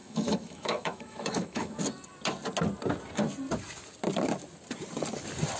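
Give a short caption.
Irregular clicks, knocks and rustles of someone getting into a Maruti Suzuki Alto hatchback: door and seat handling noise.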